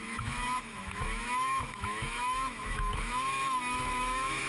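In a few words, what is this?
snowmobile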